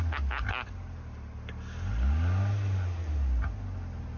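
Rover Streetwise's K-Series four-cylinder petrol engine running at idle, revved once about two seconds in and settling back down near the end.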